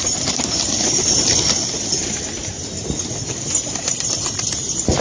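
A flock of domestic pigeons flapping their wings in a burst of take-off, loudest at first and easing after a couple of seconds. A single sharp knock comes near the end.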